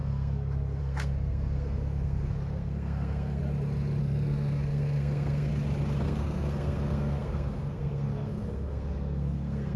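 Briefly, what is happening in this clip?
A motor vehicle engine idling close by, a steady low hum.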